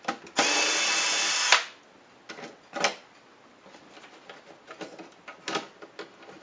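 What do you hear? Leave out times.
Laptop disassembly: scattered clicks and taps of a screwdriver and small plastic and metal parts being handled.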